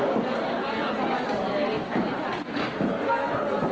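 Many people talking at once, a steady hum of overlapping crowd chatter with no single voice standing out.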